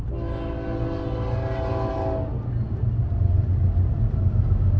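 Freight train locomotive air horn sounding one long blast of about two seconds, heard from inside a car over a steady low rumble.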